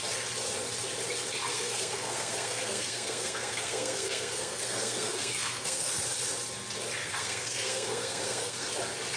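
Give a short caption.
Kitchen tap running steadily into the sink as potatoes are rinsed under it by hand.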